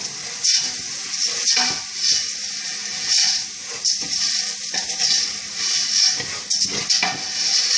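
Mung beans, onions, garlic and spices sizzling as they are toasted dry in a hot stainless steel pot before the water goes in, stirred with a wooden spoon, with a swish at each stroke about once or twice a second.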